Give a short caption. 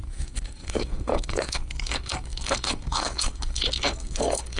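Close-miked chewing of octopus.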